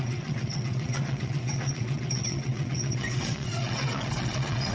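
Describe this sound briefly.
Front-loading washing machine running with a steady low hum and a rough, fluttering texture, with faint high squeaks now and then.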